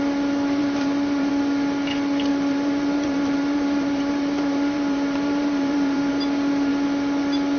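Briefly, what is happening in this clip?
Steady hum of a Hewlett-Packard spectrum analyzer's cooling fan, with a few light clicks and knocks.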